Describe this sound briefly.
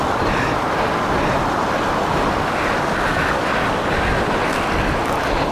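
A steady rushing noise, with a few faint knocks and clicks over it.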